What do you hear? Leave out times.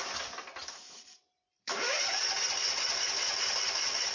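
Riding-mower engine, primed with starting fluid, being turned over by its electric starter.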